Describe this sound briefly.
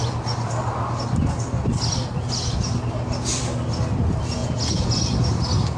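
Small birds chirping repeatedly in short, high calls over a steady low hum.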